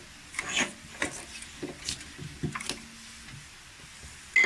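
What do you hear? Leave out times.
Scattered metal clicks and clinks as a square brass bar is fitted into an ER collet chuck and the collet nut is tightened with a C-spanner, with louder bursts of clatter a few times.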